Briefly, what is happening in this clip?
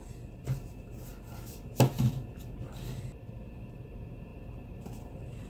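A few soft, scattered taps and light knocks as trading cards are handled and set down on a wooden tabletop, over quiet room tone.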